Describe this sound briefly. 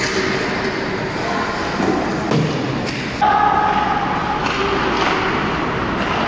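Ice hockey play in a rink: skates on the ice, sharp clacks of stick and puck, and shouts from players and onlookers.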